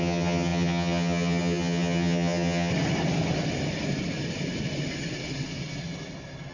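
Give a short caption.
Long rake of cement tank wagons rolling past on steel wheels and rails.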